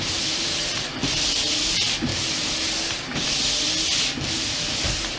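Subaru Impreza windshield wipers sweeping a wet windshield: rubber blades swishing across the glass over a faint wiper-motor hum, with a brief pause at the end of each stroke about once a second. The newly installed wiper linkage is working through its full sweep.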